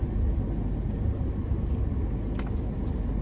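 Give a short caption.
Suzuki Jimny's engine running low and steady, heard from inside the cabin as the car crawls over rocks and soft sand.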